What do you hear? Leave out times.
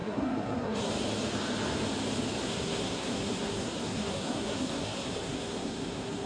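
CNC machining centre running.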